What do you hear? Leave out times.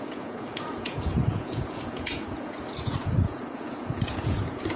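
Crunching and chewing of crispy fried dory fish pieces: irregular crisp crackles.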